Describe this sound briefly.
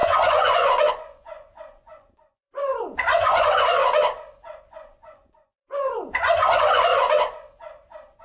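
Turkey tom gobbling.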